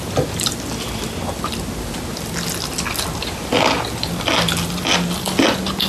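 Crunching bites and chewing of raw green mango slices, close to the microphone: soft and sparse at first, then a run of sharper crunches from about three and a half seconds in.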